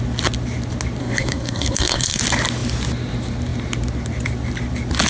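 Black vinyl electrical tape and the smart film's plastic layer being handled and pressed down: crinkling, tearing crackles. The loudest burst comes a little over one and a half seconds in, with another short burst near the end.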